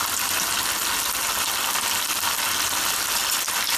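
Masala-coated potato fries sizzling in hot oil in a frying pan: a steady hiss with fine crackles.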